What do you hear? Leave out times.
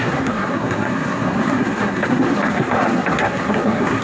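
Vehicle driving on a gravel track, heard from inside the cab: a steady crunching rumble of tyres on loose stones, with scattered sharp clicks and knocks of gravel and the body rattling.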